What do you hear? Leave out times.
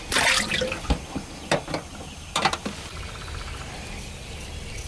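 Water splashing and dripping in a boat's live well as a bluegill is dropped in.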